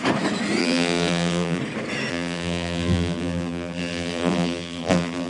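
R/C monster trucks racing on a concrete floor, their motors whining and rising and falling in pitch with the throttle. A single sharp knock comes about five seconds in.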